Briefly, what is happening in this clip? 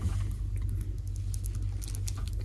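Small plastic action-figure parts being handled, with faint scattered light clicks as pieces are fitted and removed, over a low steady hum.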